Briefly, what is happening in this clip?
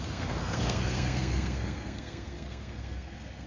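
Wind and engine noise of a moving two-wheeler ridden across a steel bridge, with wind rushing over the microphone.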